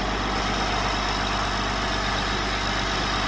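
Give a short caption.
Caterpillar D8T bulldozer's six-cylinder diesel engine running steadily as the dozer pushes a concrete boat ramp slab.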